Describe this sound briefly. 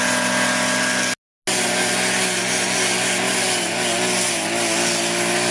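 A small engine running steadily at a constant speed, broken by three brief dropouts.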